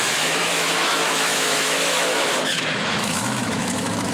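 Drag-racing dragster's engine held at high revs during a burnout, its rear tires spinning. The sound changes about two and a half seconds in as the car pulls away.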